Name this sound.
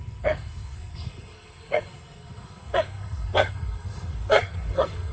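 dog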